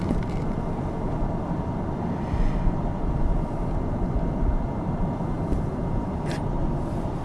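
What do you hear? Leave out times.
Steady low outdoor rumble with a faint steady tone, broken by a handful of short clicks and beeps from button presses on a rail ticket vending machine's touchscreen and keypad.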